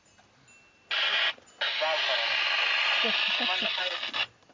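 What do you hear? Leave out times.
Handheld two-way radio receiving.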